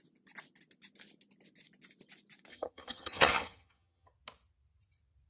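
Felt-tip marker scratching across paper in quick strokes as letters are written. This is followed about three and a half seconds in by a brief, louder rush of noise, then a single click.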